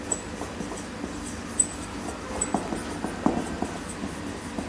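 Marker pen writing on a whiteboard: faint, irregular short strokes of handwriting, with a few brief high squeaks.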